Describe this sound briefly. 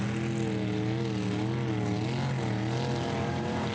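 Lifted 4x4 mud trucks' engines revving hard while driving through deep mud. Pitch climbs and wavers unevenly under load.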